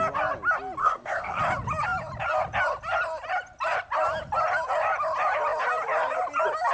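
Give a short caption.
A pack of beagles baying on a rabbit's trail, many voices overlapping without a break.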